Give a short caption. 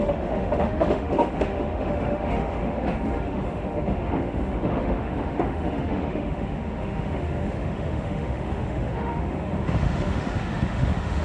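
Passenger coach running along the track at speed, heard from an open coach door: steady wheel-on-rail rumble.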